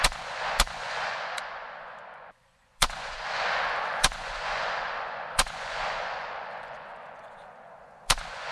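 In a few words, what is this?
rifle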